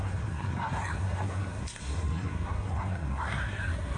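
A small firecracker going off with one sharp crack about two seconds in, over a steady low rumble.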